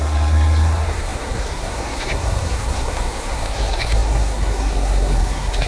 Garden at Sunnymeade, Four Crosses, Powys, Wales - Garden Ambience World Listening Day
Quiet background garden ambience with birdsong, wind in trees, light rain falling, cars on nearby road
18 July, 16:04